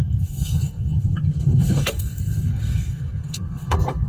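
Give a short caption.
Steady low rumble of a vehicle moving through city traffic, with scattered light clicks.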